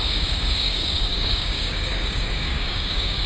Power Station of Art, Shanghai - Construction site sounds
Standing on the top floor of the museum platform, Construction site sounds, Binaural recording, Zoom H6+ Soundman OKM II
Huangpu, Shanghai, China, December 2013